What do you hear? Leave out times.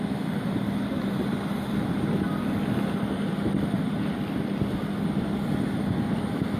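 Steady mechanical drone with a constant low hum, from machinery around a parked airliner on the apron, with wind buffeting the microphone and a faint murmur of voices.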